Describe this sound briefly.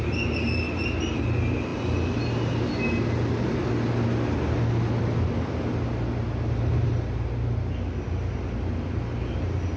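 Electric commuter train braking to a stop.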